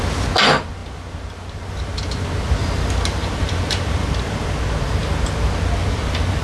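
A metal wrench set down with one sharp clank on the steel work platform about half a second in, followed by faint scattered ticks and clicks of hands and tools working at the rear wheel's axle and brake arm, over a steady low hum.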